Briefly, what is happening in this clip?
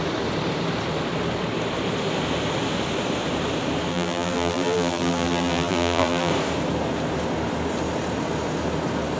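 Asphalt paver and dump truck running steadily while hot asphalt is tipped into the paver's hopper, with a few short clicks.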